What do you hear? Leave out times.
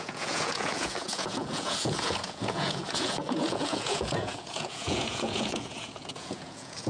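Rustling of a fabric storage bag and scattered knocks as a bagged Omnia stovetop oven is pushed and shuffled into a cabinet under a sink.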